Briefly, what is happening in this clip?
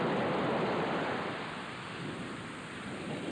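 Surf washing on a beach.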